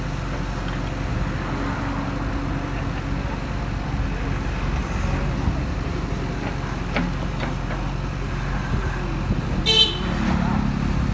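JCB 3DX backhoe loader's diesel engine running steadily under hydraulic load as the backhoe digs and swings. About nine and a half seconds in there is a brief horn toot. Near the end come a few sharp knocks and clatter as soil and stones drop from the bucket into the truck's bed.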